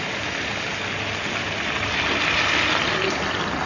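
Beef and spice paste sizzling in a steel wok over a gas flame, a steady hiss, with water poured in from a bowl near the end.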